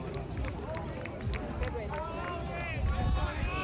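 Unintelligible shouts and calls from rugby players and sideline spectators, growing louder and more frequent from about halfway through as play breaks from the scrum. A low rumble comes in near the end.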